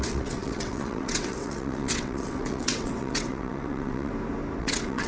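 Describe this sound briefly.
A steady mechanical hum, like a fan or air conditioner, with irregular sharp clicks and taps scattered through it.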